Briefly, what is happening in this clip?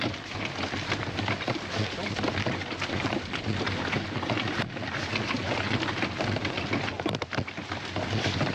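A loaded four-wheeled fishing tackle trolley rolling over a gravel path.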